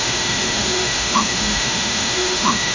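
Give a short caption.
Datron M8 Cube CNC machine running with its dispensing head tracing over a part.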